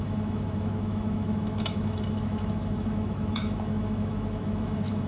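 Steady low electrical hum, with a few short sharp clicks: one about one and a half seconds in, a louder one near the middle, and two more near the end.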